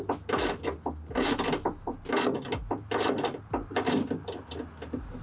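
Ratchet wrench clicking in quick, repeated strokes as it snugs down the bolt holding the inner door handle to the reinforcement plate on a Ford F-Series truck door.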